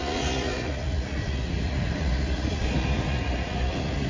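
A long string of Norfolk Southern coal hopper cars rolling past, their steel wheels on the rails making a steady rumble and clatter. A held, pitched tone, horn-like, fades out about a second in.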